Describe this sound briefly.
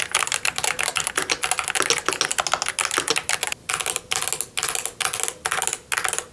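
Typing on an Epomaker GK75 75% mechanical keyboard with Gateron optical yellow switches and a foam- and silicone-dampened case.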